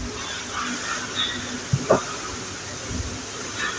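Paternoster lift running as its open cabin passes a floor: a faint steady hum of the drive, with two short knocks from the moving cabin about two seconds in.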